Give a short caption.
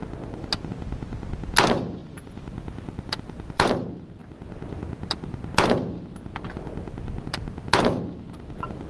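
Smith & Wesson M&P15 AR-15 rifle fired in slow, aimed single shots.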